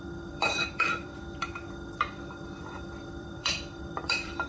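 Metal spoon clinking against a frying pan and glass plate as sauced penne is spooned out: about nine sharp clinks with brief ringing, the loudest two near the start and a quick cluster near the end, over a steady faint hum.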